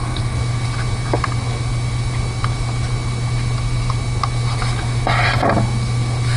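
A pen-style correction tape dispenser drawn across paper gives a short dry rasp about five seconds in, with a few faint ticks earlier, over a steady low hum.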